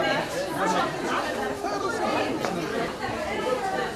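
Indistinct chatter of several overlapping voices: shoppers talking at once, with no single speaker clear.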